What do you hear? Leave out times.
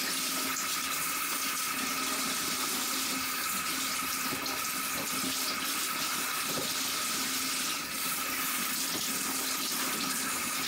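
Water spraying steadily from a handheld shower sprayer onto a dog's coat, with a faint steady whine in the flow.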